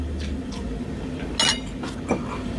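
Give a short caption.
A drinking glass and a mobile phone handled on a tabletop: a few sharp, irregular clinks and knocks as they are moved and set down.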